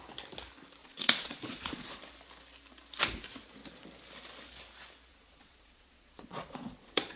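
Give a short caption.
Plastic shrink wrap being torn and peeled off a sealed trading-card box: irregular crinkling and crackling with sharp snaps.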